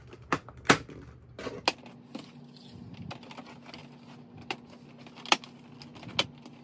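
Hard plastic toy-arena pieces being handled and clipped together: scattered sharp clicks and light knocks at irregular intervals, a few of them louder.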